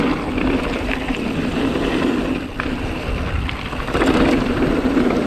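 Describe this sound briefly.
Hardtail mountain bike descending a dirt trail, picked up on the rider's action camera: continuous wind rush and knobby tyres rolling on dirt, with frequent short rattles and knocks as the bike goes over bumps.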